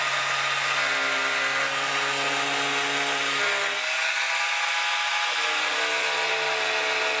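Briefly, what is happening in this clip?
Electric angle grinder with a cutting disc running continuously as it cuts into a drum, a steady motor whine with cutting hiss.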